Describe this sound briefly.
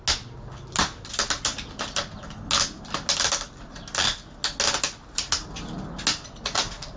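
Irregular sharp clicks and taps, some in quick clusters, from hands and tools working a finger strip circuit board loose from the metal back chassis of an LCD TV panel.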